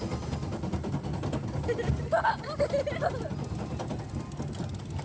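Steady low rumble of a small fairground rollercoaster running along its track, heard from a rider's phone with wind on the microphone. A child says "wow" about two seconds in.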